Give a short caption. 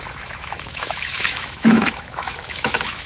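Shallow water and mud sloshing and splashing.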